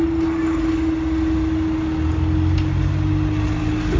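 Level crossing barrier lifting mechanism humming with one steady, slightly falling tone as the barriers rise. A car engine joins from about two seconds in as a car drives onto the crossing.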